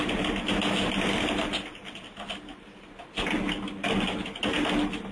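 Computer keyboard typing in four bursts of rapid clicks, with a low hum that comes and goes with each burst.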